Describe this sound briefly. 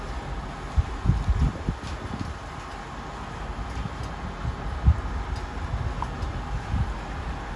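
Wind buffeting the microphone outdoors: an irregular low rumble that swells and fades, with a few light clicks.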